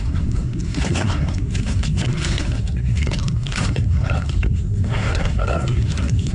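Mesh fishing keep net being handled by hand: a run of irregular rustles and small clicks over a steady low rumble.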